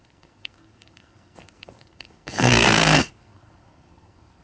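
A child's short, loud breathy exhale about two and a half seconds in, against quiet room tone with a few faint clicks.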